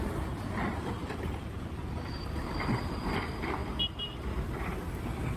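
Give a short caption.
Backhoe loader's diesel engine running under load as its front bucket pushes soil and rocks, with a few sharp clanks of rock against the steel bucket.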